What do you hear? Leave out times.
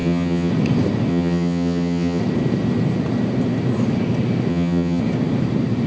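Steady running noise inside the cabin of an N700-series Shinkansen at speed: a low rumble of wheels, track and air.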